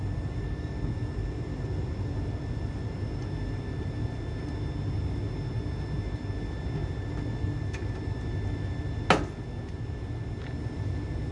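Steady low rumble with a faint high whine, and a few small metal clicks as a wrench works the refrigerant pipe fittings on an air-conditioner condenser's service valves. The loudest is a single sharp clink near the end.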